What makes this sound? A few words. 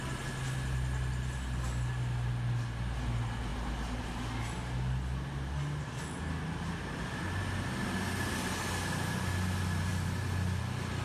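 diesel train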